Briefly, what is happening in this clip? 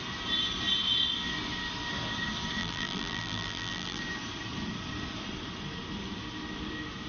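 Daljit HB 200 A automatic horizontal metal-cutting bandsaw running as its blade cuts steel bar stock. There is a steady machine whine under a high metallic squeal.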